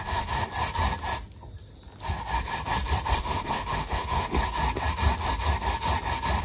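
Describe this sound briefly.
Mountain yam (yamaimo) being grated on a metal grater over a glass bowl.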